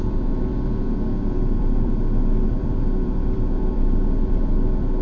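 Steady electrical hum and hiss of room tone, with a faint click just after the start and a sharp mouse click at the very end.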